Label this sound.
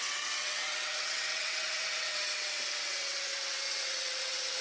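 angle grinder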